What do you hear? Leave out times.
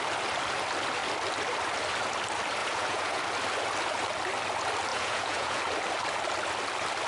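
Rushing water of a fast river running over rocks in rapids, a steady even noise.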